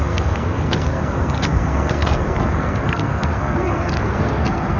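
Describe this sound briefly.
Steady outdoor background noise, mostly a low rumble, with a few light clicks scattered through it.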